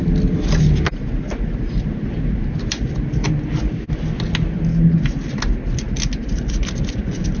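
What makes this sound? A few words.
handling noise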